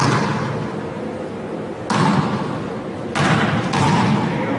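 A basketball bouncing on a hardwood gym floor, heard as four sharp bangs that echo around a large gym, the last two about half a second apart.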